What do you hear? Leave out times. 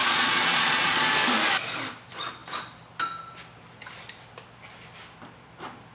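Corded power drill driving screws through a rolling shutter's hood into the wall.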